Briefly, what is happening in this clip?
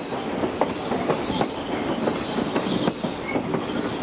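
Railroad train rolling along the track: a steady rumble of wheels on rail with constant rapid clicking and, at times, a faint high squeal from the wheels.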